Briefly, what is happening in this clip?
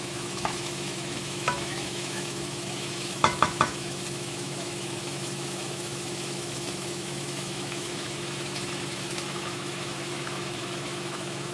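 Chopped jackfruit and onions sizzling as they sauté in a nonstick pan, over a steady low hum.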